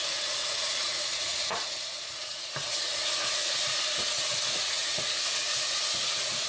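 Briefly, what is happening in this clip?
Ginger-garlic paste and lightly browned chopped onions sizzling loudly in hot oil in a stainless steel pot.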